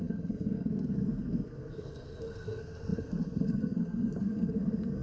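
Scuba diver breathing through a regulator, heard underwater: a bubbling rumble of exhaled air for about two seconds, a quieter gap with a faint thin hiss of an inhale, then bubbling again from about three seconds in.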